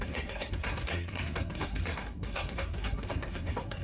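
A tarot deck being shuffled by hand: a quick, irregular run of card clicks and slaps, several a second.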